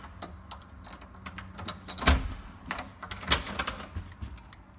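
An interior door to the garage being opened and passed through: a string of clicks and knocks, the loudest about two seconds in, dying away near the end.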